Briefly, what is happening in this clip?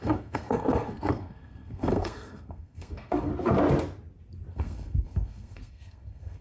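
Irregular rustling, rubbing and knocks from a boxed set's contents being handled with cotton gloves: a plastic DVD case lifted out and a large folded paper poster opened out flat.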